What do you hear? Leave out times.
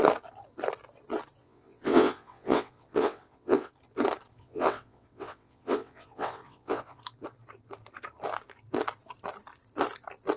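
A person chewing and crunching food with the mouth open to a close microphone: a steady run of crisp crunches and wet chewing.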